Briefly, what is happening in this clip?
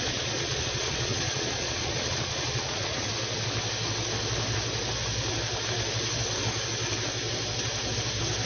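Shrimp cooking in melted butter in a frying pan, giving a steady, even sizzling hiss.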